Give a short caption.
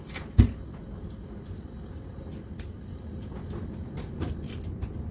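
Knife scraping and cutting the peel off cassava roots over a stainless steel sink.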